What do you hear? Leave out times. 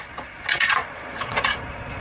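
Irregular light metal clicks and clinks as a sheet-metal 12 V power supply and its metal mounting brackets are handled and shifted.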